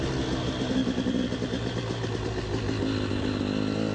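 KTM 300 EXC two-stroke single-cylinder enduro bike engine running under way, heard on board, at a steady part-throttle pace with the pitch wavering and rising slightly in the second half.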